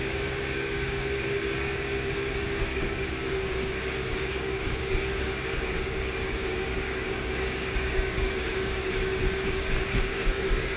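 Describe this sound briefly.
Boat engine running steadily at speed, a loud drone over water rushing past the hull.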